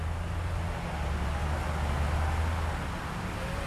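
Diesel railcar's engine idling while the railcar stands at the platform: a steady low hum with an even rumble over it.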